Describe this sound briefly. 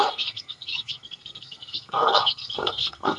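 A brood of country-chicken chicks peeping constantly in a dense high-pitched chorus, with a mother hen giving short low clucks in pairs and threes during the first two-thirds.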